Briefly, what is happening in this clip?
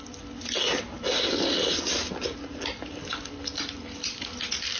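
Close-miked eating sounds of biting into and chewing a sauce-braised duck leg: irregular wet, sticky mouth sounds and smacks.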